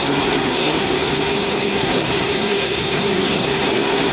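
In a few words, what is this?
orbital sander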